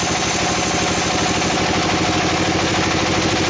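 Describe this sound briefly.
Band sawmill running, its blade cutting lengthwise through a squared timber: a steady mechanical drone.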